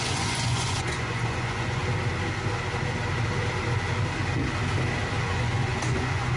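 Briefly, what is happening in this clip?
A steady low hum with a rushing noise over it and a faint high whine, unchanging throughout, with a few faint clicks.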